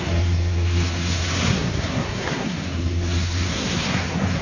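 Wind buffeting the microphone and sea water rushing and splashing past the hull of a power yacht under way, with a gentle surge about once a second. Underneath runs the steady low hum of the yacht's engines.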